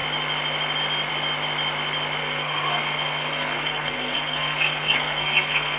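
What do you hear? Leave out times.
Steady electrical hum and a high whine from the live-stream audio feed.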